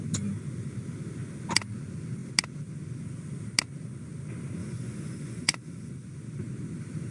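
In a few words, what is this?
mouse click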